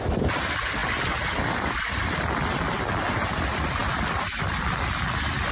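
Water rushing and splashing along the hull of a Class40 racing yacht sailing fast through choppy sea, with wind on the microphone.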